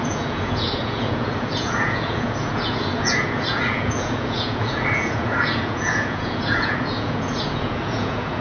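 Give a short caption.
House sparrows chirping: many short high chirps scattered throughout.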